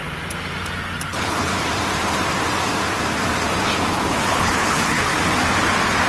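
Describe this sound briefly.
Outdoor street ambience with road vehicles running and passing, over a steady low engine hum.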